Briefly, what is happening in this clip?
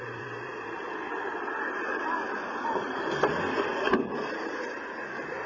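Home security camera audio.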